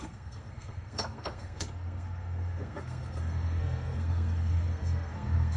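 A low, steady engine-like rumble that swells a few seconds in and holds, with a few light clicks in the first two seconds.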